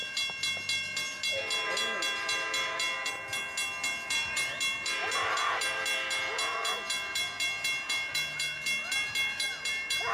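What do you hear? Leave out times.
Approaching locomotive sounding a Nathan P2-K5LA five-chime air horn in several long chord blasts, over the steady, rapid dinging of a grade-crossing bell.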